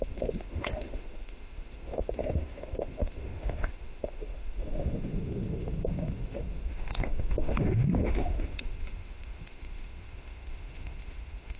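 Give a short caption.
Underwater sound heard by a submerged camera.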